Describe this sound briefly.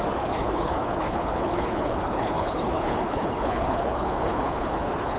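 Small birds singing and chirping in the trees over a steady rushing background noise.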